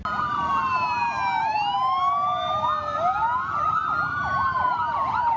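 Several fire engine sirens sounding at once: slow wails rising and falling, overlapped by a faster yelp at about three cycles a second. They start just after the beginning and cut off suddenly near the end.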